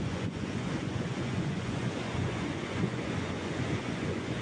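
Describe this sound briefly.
Fast, muddy floodwater rushing through a narrow street in a steady, loud torrent that never lets up.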